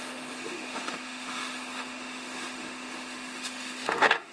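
Trading cards being handled over a steady machine hum, with faint clicks of cards touching. About four seconds in comes a loud burst of card clatter and sharp taps as a stack of cards is squared up in the hands.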